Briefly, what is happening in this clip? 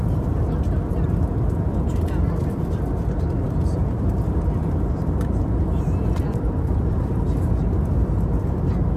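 Steady airliner cabin noise in flight: a constant low rumble of engines and airflow, with scattered light clicks and clinks and faint voices over it.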